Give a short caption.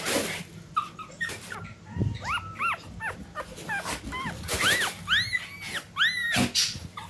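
Newborn miniature pinscher puppy squeaking and whimpering.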